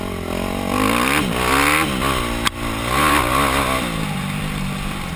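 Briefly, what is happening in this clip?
Yamaha YZ250F four-stroke single-cylinder dirt bike engine being ridden hard, revving up and dropping back again and again as the rider accelerates and shuts off. A couple of sharp knocks come from the bike over the rough track.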